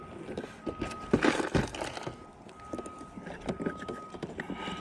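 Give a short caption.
Irregular knocks, bumps and rustles of hands and gear moving about in a small fishing boat while a deeply hooked fish is being unhooked.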